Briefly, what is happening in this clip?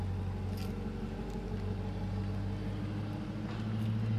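2021 C8 Corvette Stingray's 6.2 L LT2 V8 idling through a stainless steel cat-back exhaust with an X-pipe, a steady deep exhaust note.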